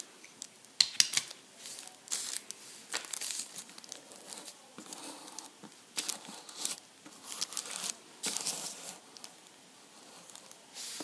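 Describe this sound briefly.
Plastic shopping bag crinkling and rustling in irregular bursts as small die-cast toy cars are handled and turned about on it.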